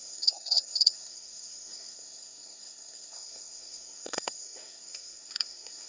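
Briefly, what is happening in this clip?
Steady high-pitched insect chorus.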